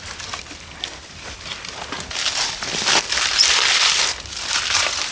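Birch bark being peeled and torn off a birch trunk by hand: a rustling, tearing noise that gets louder about one and a half seconds in, with one sharp snap in the middle.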